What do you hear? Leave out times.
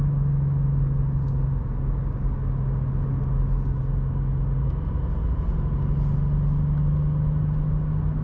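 Volkswagen up! GTI's 1.0 TSI three-cylinder turbo petrol engine humming at a steady cruise, heard inside the cabin over tyre and road noise.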